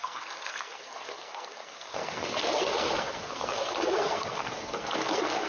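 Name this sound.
stream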